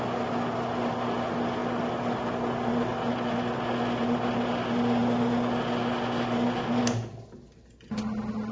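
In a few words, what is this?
electric motor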